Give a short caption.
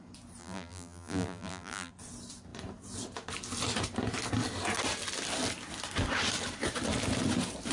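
Cardboard box and its packing tape being torn open by hand, with irregular ripping, scraping and crinkling.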